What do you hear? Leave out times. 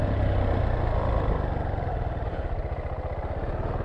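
Dirt bike engine running steadily as it is ridden along a muddy trail.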